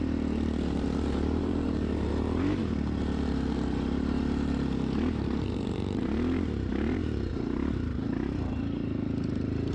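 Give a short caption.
Small single-cylinder motorcycle engines running steadily at low revs as the trail bikes ride along, the engine note rising and falling a little with the throttle.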